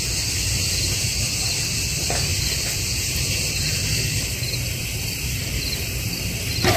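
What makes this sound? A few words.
arrow impact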